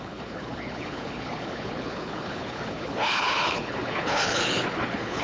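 Steady rushing of river water and wind. From about halfway in come short, high cries roughly once a second, and near the end a longer, lower wavering cry.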